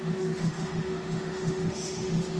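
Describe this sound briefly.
Metal lathe running with a steady motor hum while it spins a sheet-metal fan rotor between the chuck and the tailstock centre.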